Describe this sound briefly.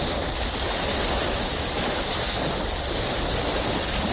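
Small lake waves on Saginaw Bay breaking and washing ashore.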